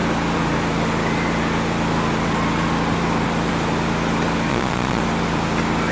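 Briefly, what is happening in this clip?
Steady low hum over a constant rushing noise, unchanging throughout.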